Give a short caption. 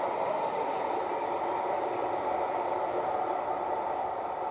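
A pair of British Rail Class 37 diesel locomotives, with English Electric V12 engines, passing at speed with a rake of empty coaches behind them. A low engine rumble comes first.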